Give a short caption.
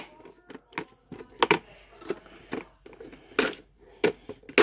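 Plastic clicks and knocks from a toy garbage truck being handled.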